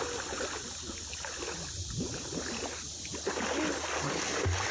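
Water splashing and sloshing around a small boat as a swimmer kicks and tows it, with scattered small splashes and one thump about four and a half seconds in.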